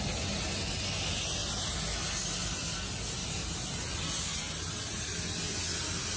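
A steady hiss with a low hum beneath it, unchanging throughout.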